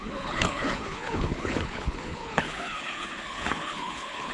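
Electric mountain bike mid-drive motors pulling hard at low cadence in high assistance: first a Panasonic GX0 whining with a wavering pitch amid knocks from the trail, then from about two and a half seconds in a Specialized SL 1.1 with a steadier whine.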